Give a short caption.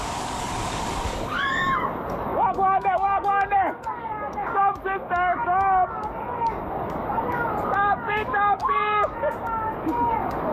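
River water rushing down a small rock cascade as a steady noise.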